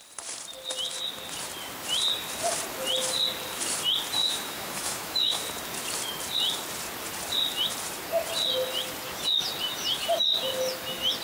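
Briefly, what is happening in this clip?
Birds chirping over a faint hiss.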